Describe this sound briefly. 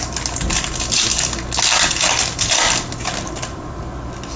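Foil-wrapped Donruss Optic basketball card packs crinkling and rustling as they are pulled from the box and torn open, with cards handled and tapped onto the table: an irregular string of sharp crackles and clicks.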